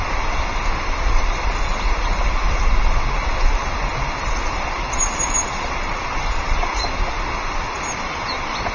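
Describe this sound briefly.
Small tits calling.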